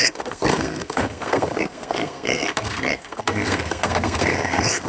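Pigs squealing a few times, the loudest squeal right at the start, with boots crunching in packed snow.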